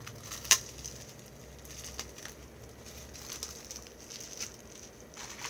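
Perfume oil bottles and their packaging being handled: one sharp click about half a second in, then soft rustling and scattered light taps.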